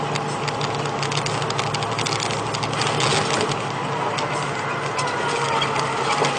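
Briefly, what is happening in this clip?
Vehicle cab noise on the move: a low, steady engine and road drone with many small ticks and rattles scattered through it.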